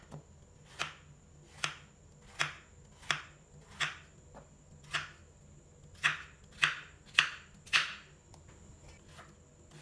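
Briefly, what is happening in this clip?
Knife cutting a bottle gourd on a wooden cutting board.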